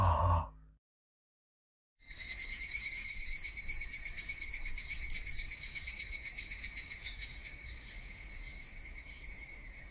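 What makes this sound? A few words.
insects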